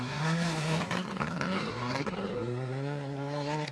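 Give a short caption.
Rally cars driving flat out on gravel, one after another. Their engines climb in pitch and drop back at each gear change, over the hiss and spray of tyres throwing up gravel.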